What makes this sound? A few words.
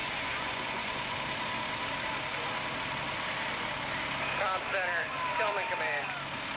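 fire truck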